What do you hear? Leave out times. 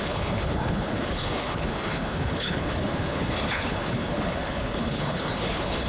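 Railside outdoor ambience.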